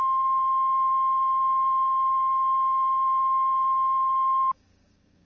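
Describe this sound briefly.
Steady, unbroken reference beep tone.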